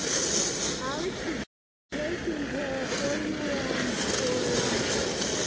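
Outdoor ski-race course ambience: a steady rushing hiss with faint, distant voices under it. It cuts out to silence for a moment about one and a half seconds in.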